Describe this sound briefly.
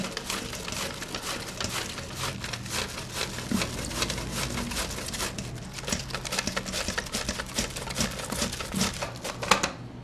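Toast-making kitchen work: scattered clicks and knocks over a steady low hum.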